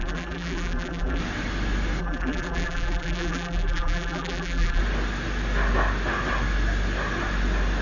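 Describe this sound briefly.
Madrid Metro Line 5 train heard from inside the car, running through the tunnel and pulling into a station.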